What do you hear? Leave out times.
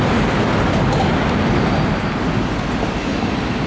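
ICE 4 high-speed electric multiple unit passing, with the steady low rumble of its coaches running over the track.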